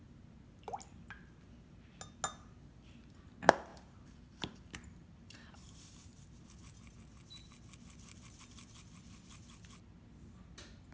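A red measuring spoon and a glass measuring cup clink and tap a few times, one sharp clink about three and a half seconds in. Then garlic salt is shaken from its shaker into the spoon, a soft grainy rustle for about four seconds.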